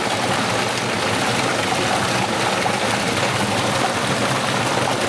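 Running water: a steady, even rushing with no breaks.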